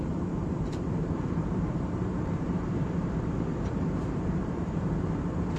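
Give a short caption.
Cabin noise of an Airbus A320-family jet airliner in cruise, heard from inside the cabin: a steady rush of airflow and engine noise over a constant low hum.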